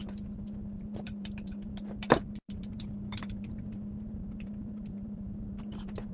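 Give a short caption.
Spoon and chopsticks clinking now and then against ceramic bowls during a meal, a few sharp clinks standing out among lighter taps, over a steady low hum.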